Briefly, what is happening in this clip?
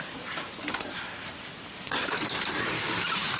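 Rustling and a few scattered knocks.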